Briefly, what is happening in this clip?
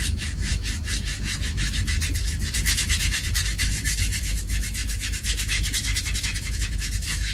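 Paintbrush scrubbing back and forth across watercolour paper.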